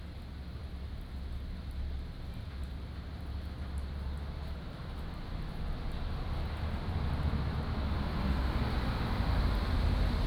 Small village, Rain, Traffic Sound